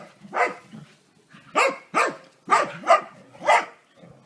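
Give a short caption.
Dogs barking.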